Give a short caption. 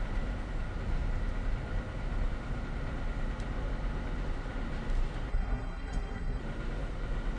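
Y-train diesel railcar running along the line, heard from the driver's cab as a steady rumble with track noise.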